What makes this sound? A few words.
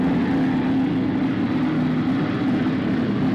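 hydroplane engine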